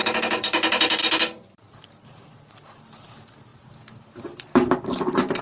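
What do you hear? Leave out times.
Mechanical workshop sounds from tools and drill-hammer parts.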